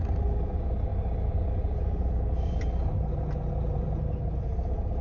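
Volvo VNL semi-truck's diesel engine running steadily, a low rumble heard from inside the cab as the tractor rolls slowly across a yard.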